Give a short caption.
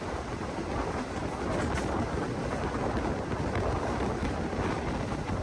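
Green Line Express passenger train running at speed, heard from an open coach doorway: a steady rumble of wheels on the rails and rushing air, with a few faint clicks.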